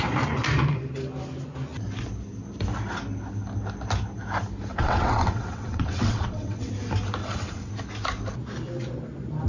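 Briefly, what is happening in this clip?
Cardboard box and plastic packaging of a toy remote-control car being opened and unpacked by hand.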